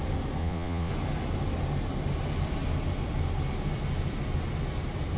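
Steady rumble and hiss of a car driving slowly, heard from inside the cabin: a low engine and road drone with an even high hiss above it.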